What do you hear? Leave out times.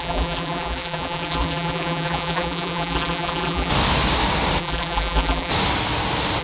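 Compressed-air paint spray gun hissing steadily as it sprays paint.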